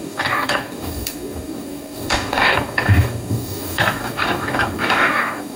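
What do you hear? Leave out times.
Small magnetic balls clicking and rattling against each other as a structure built from them is squeezed and handled, with short rasping scrapes between quiet moments.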